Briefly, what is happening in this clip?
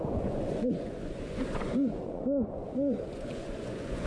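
Whitewater rapids rushing around a camera at the water's surface.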